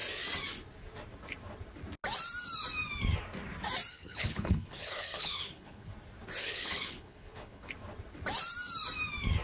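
Young kittens mewing: a string of about seven thin, high-pitched mews, a second or two apart, some sliding down in pitch.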